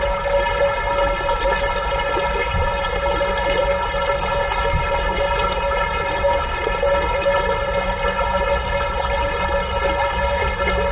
Utena, Lithuania, pipe in the river
Some metallic pipe in the river. Testing new Instamic ProPlus mini recorder placed just inside the pipe.
Utenos rajono savivaldybė, Utenos apskritis, Lietuva, 23 October, 17:10